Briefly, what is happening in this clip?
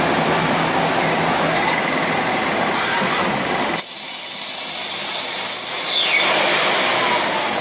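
CNC lathe machining bar stock under flood coolant: a steady hiss of coolant spray and cutting noise.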